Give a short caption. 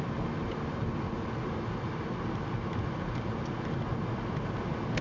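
Steady engine and road noise heard from inside a car's cabin as it drives along a snow-covered road in a blizzard, with a few faint ticks.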